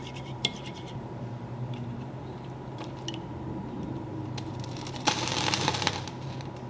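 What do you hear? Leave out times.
Wooden fork scraping and clicking against a ceramic bowl while stirring a dry flour-and-spice mix.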